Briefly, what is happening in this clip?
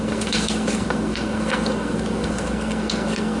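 Rubber spatula stirring thick, thickening corn pudding in a stainless steel pot: irregular soft clicks and scrapes as it drags through the paste and knocks the pot, over a steady low hum.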